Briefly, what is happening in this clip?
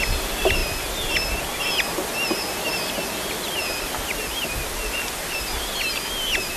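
Red-footed falcon chicks begging at a feeding, giving rapid, high calls. A few faint calls come first.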